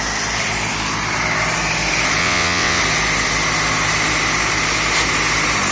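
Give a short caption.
Swaraj 744 tractor's three-cylinder diesel engine running steadily as the tractor drives.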